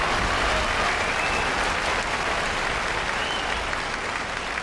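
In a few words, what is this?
audience applause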